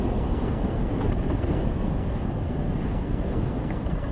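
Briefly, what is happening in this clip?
Wind rushing over the microphone of a mountain bike rider's camera, mixed with the bike's tyres rumbling over a dirt trail.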